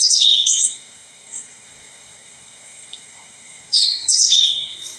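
A bird chirping: two short phrases of quick, high sliding notes, one right at the start and one about four seconds later.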